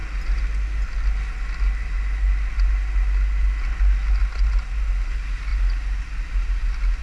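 Steady wind rumble on the microphone of a camera on a moving dirt bike, with the motorcycle's road and running noise faintly under it.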